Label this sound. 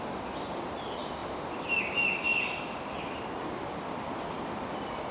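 songbird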